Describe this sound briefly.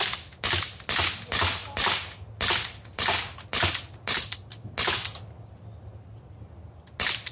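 Walther CP99 Compact CO2 BB pistol with blowback slide firing a string of sharp cracks.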